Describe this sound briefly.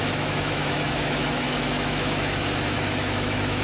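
Steady hiss of air over a machine hum in a car paint booth during spray painting.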